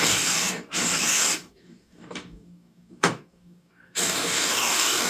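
Handheld Moshi garment steamer hissing steadily as steam blows through its fabric attachment onto a dress. The hiss breaks off briefly after about a second, then stops for about two and a half seconds, with a couple of clicks, one sharp, before it resumes.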